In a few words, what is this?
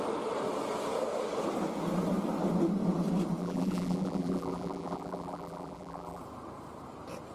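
train and cars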